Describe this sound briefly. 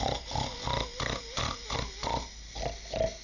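A man doing a staged snore while lying back, in rattling runs of rapid pulses.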